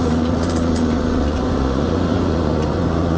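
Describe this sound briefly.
Excavator's diesel engine running steadily under load while the machine digs, heard from inside the operator's cab.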